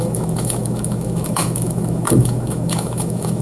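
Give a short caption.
Fingers picking and scratching at the plastic shrink-wrap on a Blu-ray case, making small crinkles and ticks.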